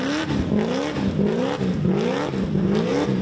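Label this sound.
car engine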